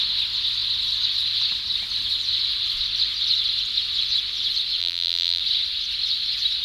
樂德公路, Yuli Township - Birdsong
Birdsong, Traffic Sound, Next to the Agricultural land